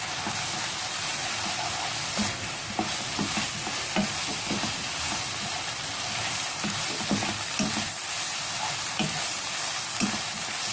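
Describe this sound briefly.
Instant ramen noodles and sliced onions sizzling in oil in a nonstick frying pan, stirred and tossed with wooden chopsticks. A steady hiss runs under frequent light taps and scrapes of the chopsticks against the pan.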